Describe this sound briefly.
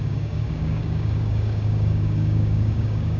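Weed eater engines running steadily outside, a continuous engine drone.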